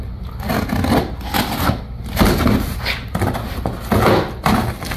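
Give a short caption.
Cardboard box being cut open by hand: a blade slicing through packing tape and cardboard, with flaps rustling and scraping and a few sharp snaps.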